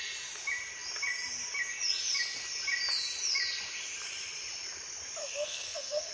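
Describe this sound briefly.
Birds calling outdoors.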